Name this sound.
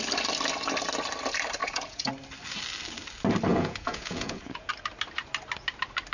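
pouring water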